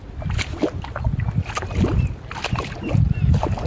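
Lake water lapping and splashing in the shallows close to the microphone, with irregular small splashes as a common pochard drake dips its head to feed, growing busier toward the end.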